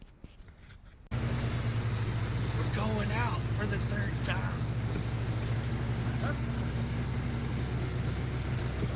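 Side-by-side utility vehicle's engine running steadily as it drives across a field, a loud, even drone that cuts in suddenly about a second in, after a few faint knocks.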